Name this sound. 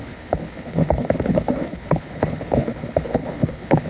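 phone typing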